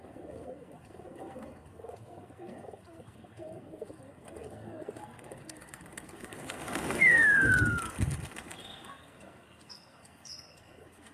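Domestic pigeons cooing in a steady murmur of low calls. About halfway through there is a loud rush of noise lasting a couple of seconds, with a single clear whistle falling in pitch. A few faint high chirps come near the end.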